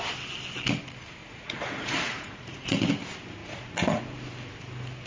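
Hand tools and the plastic body of a cordless drill being handled during reassembly: sharp clicks and knocks about a second in, a quick cluster near three seconds and one more just after four seconds, over a faint steady low hum.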